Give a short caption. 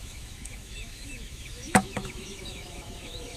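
Shallow water splashing and sloshing as a person wades and handles things in a plastic bucket standing in the water.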